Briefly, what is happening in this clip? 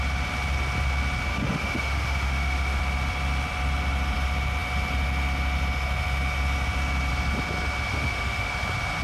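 MAN fire engine's diesel engine running steadily to drive its water pump while hoses are in use.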